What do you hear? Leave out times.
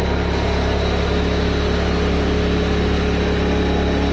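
Wood-Mizer LT40 band sawmill running under load, its engine and band blade cutting a lengthwise board off a large white cedar log. The sound is steady.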